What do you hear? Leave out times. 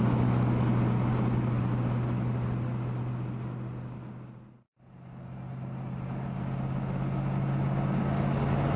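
1970 Ford F-250 Highboy pickup's engine heard from inside the cab while driving.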